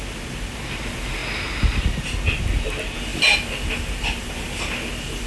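Harira soup simmering in a large stainless steel pot on a gas burner: faint, scattered small pops of bubbling, clearest about one and a half seconds in and again a little later, over a low steady rumble.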